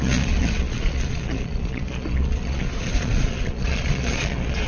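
Steady low vehicle rumble with a faint hum, heard inside a truck cab.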